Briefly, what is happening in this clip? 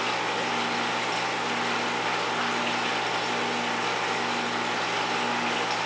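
Aquarium wet/dry sump filter and its return pump running.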